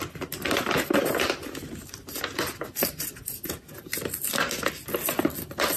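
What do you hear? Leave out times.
Plastic snack pouch of cassava-leaf chips crinkling and rustling as it is handled and pulled open.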